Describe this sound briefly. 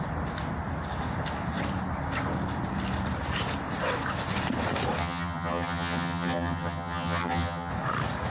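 Two dogs play-fighting on grass.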